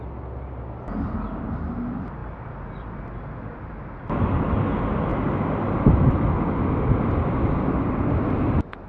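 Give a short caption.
Outdoor ambience in several short pieces joined by abrupt cuts.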